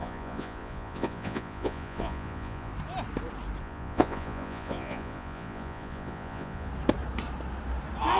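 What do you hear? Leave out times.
Doubles tennis rally: irregular sharp pops of racquets striking the ball and the ball bouncing on the hard court.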